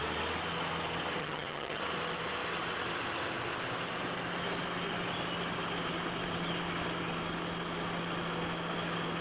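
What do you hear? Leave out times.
Kubota M6040 tractor's four-cylinder diesel engine running while it drags a rear rotavator through flooded paddy mud.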